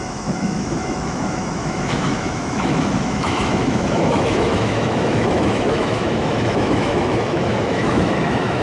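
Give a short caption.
Railway level-crossing alarm ringing steadily as an electric train pulls away from a station and approaches.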